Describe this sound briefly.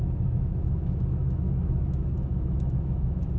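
Vehicle engine running steadily while driving, with a deep, even rumble of engine and road noise and a few faint ticks above it.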